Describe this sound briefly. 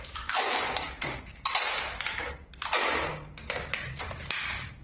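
Perforated metal tile trim being worked by hand.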